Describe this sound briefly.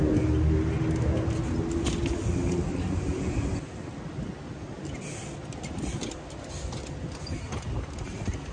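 Traffic.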